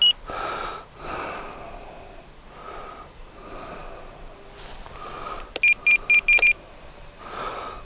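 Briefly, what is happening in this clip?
Spektrum NX8 radio-control transmitter giving quick runs of short, high beeps as the trim is stepped.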